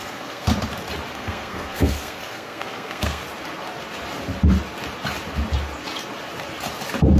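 Peeled bamboo shoots set down one by one onto a pile on a hard floor: about five dull knocks, the loudest near the end.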